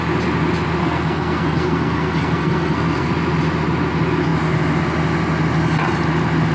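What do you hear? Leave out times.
Tractor-mounted horizontal directional drilling rig running: the engine drones steadily while the hydraulic drill head drives the drill rod into the ground.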